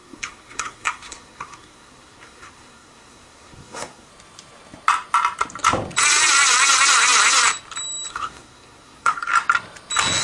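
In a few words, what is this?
cordless drill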